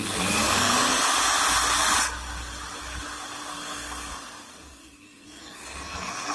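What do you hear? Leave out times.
Electric drill drilling a 3–3.5 mm hole through a thin aluminium strip.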